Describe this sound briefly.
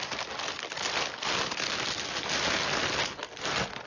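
Plastic bags crinkling and rustling as they are handled and pulled open, a clear zip-top bag among them.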